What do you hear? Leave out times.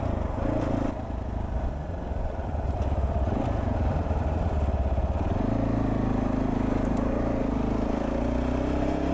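Motorcycle engine and exhaust running under way.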